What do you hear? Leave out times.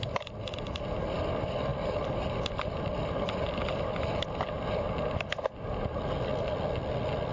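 Wind rushing over a bike-mounted GoPro and road noise from a road bike rolling on asphalt at speed.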